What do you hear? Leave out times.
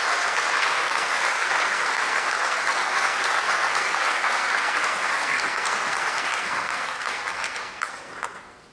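A large audience applauding.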